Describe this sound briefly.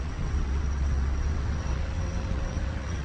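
Crickets chirping in a steady pulsing trill over an even outdoor hiss.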